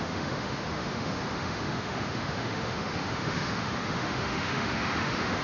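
Wind buffeting the microphone, a steady low rumble that rises and falls unevenly. A few faint, very high chirps come through it.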